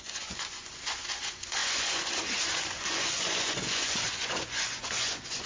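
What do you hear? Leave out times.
Box cutter blade sawing back and forth through foam board, cutting out a circle: a run of uneven scratchy strokes with a few brief pauses.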